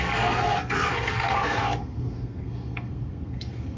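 Metal spoon stirring and scraping in a large stainless pot of simmering pork souse. The scraping stops suddenly about two seconds in, leaving a quieter stretch with a few light clicks.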